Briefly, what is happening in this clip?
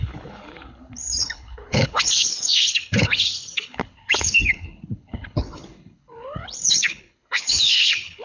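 Macaques calling.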